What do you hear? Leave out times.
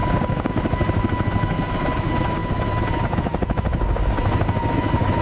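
Sikorsky CH-53K King Stallion helicopter in flight: steady rotor and turboshaft engine noise with a high, steady turbine whine. The sound shifts character a few times.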